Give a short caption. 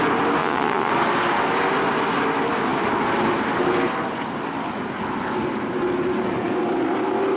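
A pack of late model stock car V8 engines running at racing speed on an oval, a continuous drone of several overlapping engine notes that waver in pitch.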